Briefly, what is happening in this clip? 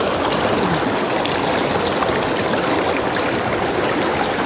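Mountain river water rushing steadily over stones.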